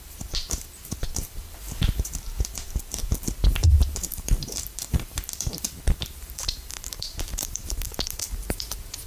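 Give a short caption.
Close-miked wet mouth sounds and lip gloss application, a dense run of crackly clicks and smacks.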